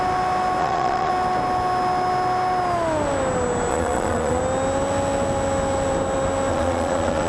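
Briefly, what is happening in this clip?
Radio-controlled model seaplane's motor and propeller, heard from on board, at full throttle for a takeoff from the water: a loud, steady whine.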